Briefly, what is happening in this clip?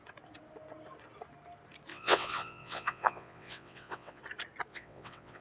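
Close-up eating sounds: chewing of noodles and chicken, with clicks and scrapes of a fork against a plate.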